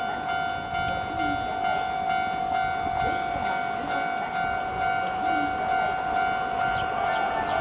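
Japanese level-crossing alarm ringing with a steady repeating tone, over the low rumble of an approaching Keihan 6000 series electric train on the rails.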